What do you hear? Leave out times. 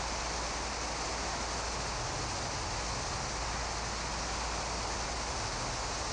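Steady rush of wind buffeting a camera mounted outside on the wing strut of a Maule M5-180C in flight.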